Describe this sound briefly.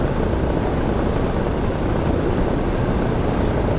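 Steady, rough rush of wind buffeting the microphone of a paramotor in flight, with the Moster 185 engine and propeller drone blended into the noise rather than standing out as a clear tone.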